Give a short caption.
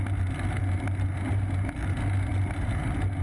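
Steady, loud rumble of wind and road vibration on the microphone of a seat-post-mounted GoPro Hero 2 while a bicycle rides along a road.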